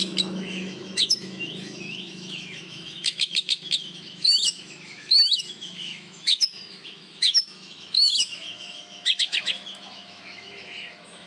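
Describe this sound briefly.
Oriental magpie-robin (kacer) singing vigorously: a stream of loud, sharp chirps, rapid-fire trilled bursts (the 'tembakan' shots) and short whistles in quick succession.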